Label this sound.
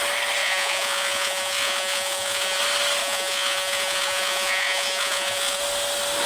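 air blower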